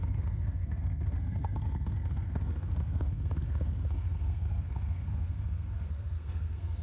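Turbocharged LS V8 in a BMW E36 idling steadily with its electric exhaust cutout closed, so the exhaust goes through the 3-inch muffler: a deep, even note, significantly quieter than with the cutout open.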